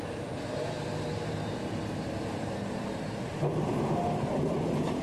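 Passenger train heard from on board: a steady rumble, then about two-thirds of the way in a louder running sound with a few sharp rail clacks near the end.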